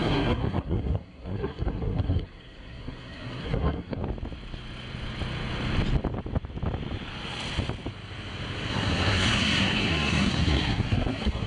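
Motorbike ride through city traffic: engines running and passing vehicles, with wind rushing over the microphone. It grows louder about two-thirds of the way through.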